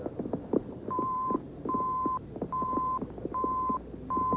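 TV station weather-alert tone: five steady beeps at one pitch, each about half a second long and a little under a second apart, over faint programme sound. The beeps signal a weather bulletin crawl, here a flash flood watch.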